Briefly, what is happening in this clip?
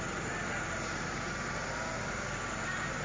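Diesel-hydraulic locomotive engine running steadily, a low even rumble.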